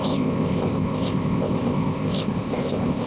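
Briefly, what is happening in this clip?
Kerosene pressure stove burner running with a steady rushing hiss, while a perforated metal ladle stirs dry semolina in a metal pan with intermittent short scraping strokes as it is dry-roasted.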